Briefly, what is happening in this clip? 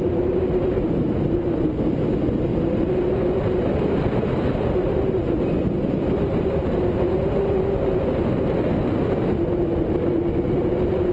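Loud, steady rush of airflow over a hang glider's wing-mounted camera in flight, with a slightly wavering hum running through it.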